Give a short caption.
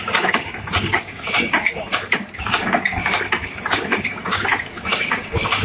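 Axial-lead cutting, bending and kinking machine running, feeding taped resistors and diodes through its cutters: a steady, rapid mechanical clatter of clicks and snips, with a thin steady tone beneath.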